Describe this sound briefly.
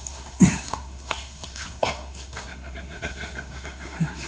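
Large shepherd-type dog panting with its mouth open.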